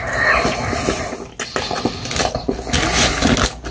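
A person biting into and chewing a burger close to the microphone: faint wet mouth sounds with a scatter of small clicks and smacks.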